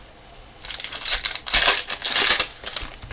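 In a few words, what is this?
foil wrapper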